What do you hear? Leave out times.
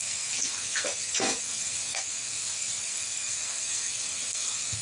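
Hot oil with garlic, onion and spices frying in a pan: a faint, steady sizzle.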